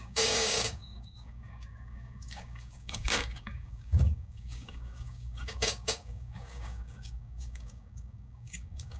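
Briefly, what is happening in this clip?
Amber insulating tape being pulled, folded and pressed around a sound decoder on a model locomotive frame.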